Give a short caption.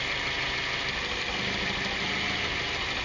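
Four-cylinder car engine idling steadily, with spark arcing from a spark plug wire boot to a grounded 12-volt test light probe held just off it. The spark is jumping through the boot without contact, the sign of a bad, leaking plug wire.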